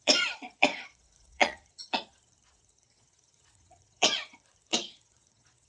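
A woman coughing in two fits: four quick coughs in the first two seconds or so, then two more about four seconds in.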